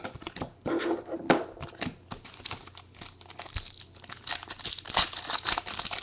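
Foil trading-card pack wrapper being torn open and crinkled, with quick crackling clicks that grow denser and louder in the second half.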